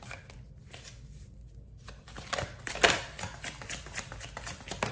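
A deck of divination cards being shuffled and handled by hand. It is quiet at first, then a run of light flicks and snaps of the cards starts about two and a half seconds in, the sharpest about three seconds in.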